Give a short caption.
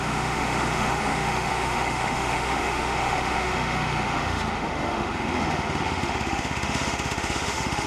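Woodland Mills HM122 portable band sawmill running steadily, its small gas engine under load as the band blade saws through a redwood log.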